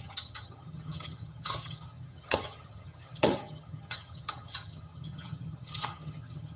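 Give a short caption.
A metal spoon clinking and scraping against a steel bowl while mixing crumbly seasoned rice rava.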